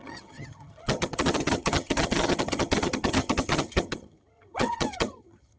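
Hunters' shotguns firing a rapid volley of many shots over about three seconds into a flock of snow geese. Snow geese call before the shooting, and one loud goose honk sounds about four and a half seconds in.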